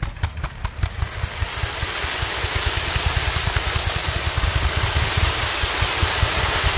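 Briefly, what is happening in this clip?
Fireworks display.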